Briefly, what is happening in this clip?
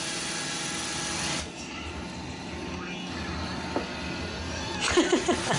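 Robot vacuum cleaner running with a steady whir while carrying the weight of a small child sitting on top.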